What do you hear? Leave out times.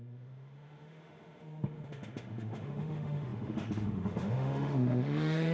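Mitsubishi Lancer Evolution rally car approaching at speed on gravel, its engine note climbing as it accelerates and growing louder as it closes in.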